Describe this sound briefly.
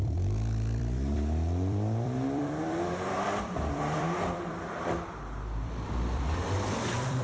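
Skoda Octavia 1.8 turbo four-cylinder running through a tuned exhaust with the resonator removed, a bass muffler and a Helmholtz resonator.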